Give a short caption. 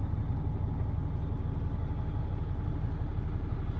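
Diesel engine of a 1980 Chevy Bison tandem dump truck idling steadily, heard from inside the cab.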